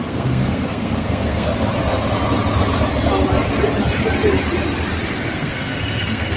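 Double-decker bus engine running low and steady as the bus drives close past, over general street traffic noise.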